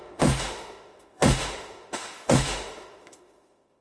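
Chinese Type 56 SKS semi-automatic rifle firing 7.62x39 rounds: three loud shots about a second apart, each with a short echoing tail, and a fainter crack between the second and third.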